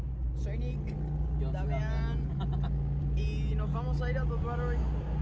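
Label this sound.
car interior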